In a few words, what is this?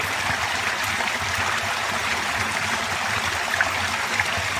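stream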